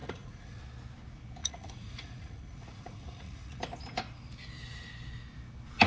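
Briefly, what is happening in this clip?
Small metallic clicks and taps as a hand twists a loose refrigerant pressure switch off its fitting on an air-conditioner condenser's copper line.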